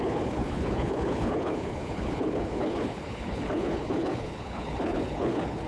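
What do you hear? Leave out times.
JR Kyushu 787 series limited express electric train passing through a station at speed without stopping.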